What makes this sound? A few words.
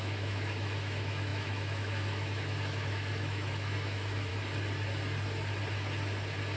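drain pump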